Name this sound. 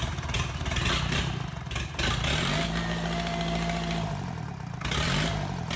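diesel engine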